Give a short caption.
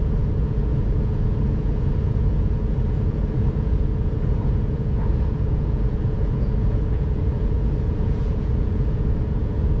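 S-Bahn commuter train heard from inside the passenger car while running at speed: a steady low rumble of the wheels on the rails, with an even hum over it.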